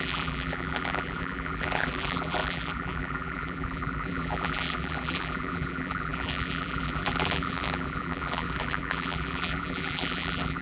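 Pages of a thick photobook being turned by hand: faint paper rustling with a few short flicks and ticks, most of them in the second half, over a steady faint background tone.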